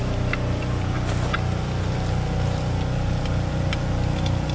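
Steady low engine-like hum from an unseen motor, with a few light metal clinks as a lid lifter hooks and raises a charcoal-covered cast iron Dutch oven lid.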